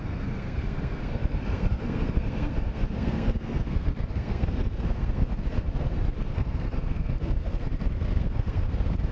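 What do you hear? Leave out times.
Steady wind rush on the action camera's microphone while riding a motorcycle, with the engine's faint wavering hum underneath.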